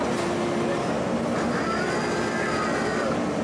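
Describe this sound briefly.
An 8.5-tonne Kubota excavator's diesel engine running steadily, with hydraulic whine rising and falling as the tiltrotator and grapple are worked. There are a few short knocks.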